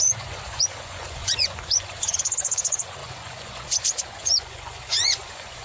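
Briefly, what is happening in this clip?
Van Hasselt's sunbird (kolibri ninja) singing: long, tightly packed runs of thin, high chirps and short sweeping whistles, over a steady faint hiss.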